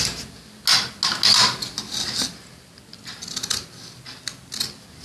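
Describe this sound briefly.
Scissors cutting through cloth: a run of short snips.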